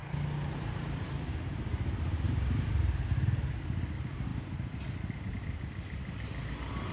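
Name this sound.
vehicle engine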